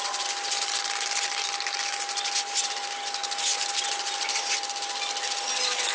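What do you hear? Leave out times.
Hand-held trigger spray bottle squirting onto plant leaves: repeated quick hissy squirts with small trigger clicks.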